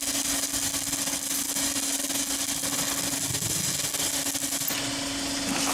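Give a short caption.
Stick-welding arc crackling and sizzling as an electrode lays a bead on a steel square-tube frame.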